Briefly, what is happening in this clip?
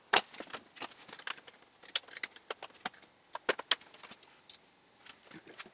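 Small brass fitting and hand tools clicking and clinking against a steel vise and workbench while a 1/4-20 tap is turned by hand, in irregular bursts with a few short scraping rasps.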